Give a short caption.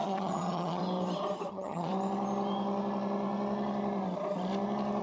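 Radio-controlled scale crawler truck driving up a rocky slope, its drive motor and gearbox humming steadily at a low crawl, dropping out briefly a few times as the throttle eases off and comes back.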